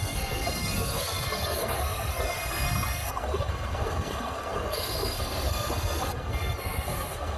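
Shallow river water rushing over rocks, a steady rushing noise. A high, buzzy whine switches on and off three times over it.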